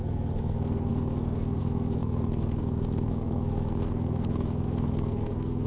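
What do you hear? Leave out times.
Harley-Davidson Street Glide's V-twin engine running steadily at highway cruising speed.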